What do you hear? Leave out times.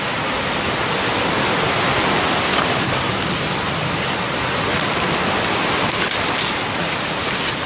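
Banana leaves rustling and crinkling as they are folded and handled.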